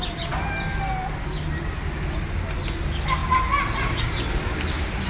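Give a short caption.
Small birds chirping intermittently, with short high calls scattered throughout over a low steady background rumble.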